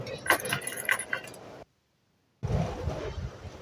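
Sharp clicks and clinks with some rustling, broken into two short fragments that each cut off suddenly into dead silence.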